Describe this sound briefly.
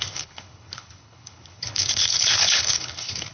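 Foil trading-card pack wrapper being torn open and crinkled by hand, in two short crackling bursts.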